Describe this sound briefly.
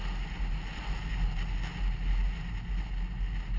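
Car driving at steady road speed, heard from inside the cabin: an even, low rumble of engine and tyres on asphalt.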